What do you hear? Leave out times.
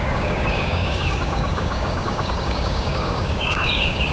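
Hooded merganser ducklings peeping in a rapid, overlapping chorus of short, high peeps, with short lower clucks among them, over a steady low rumble.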